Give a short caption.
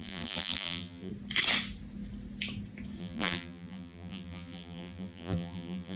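Close-up chewing of crab meat, with irregular crunches and clicks as crab shell is picked apart by hand. A faint steady hum runs underneath.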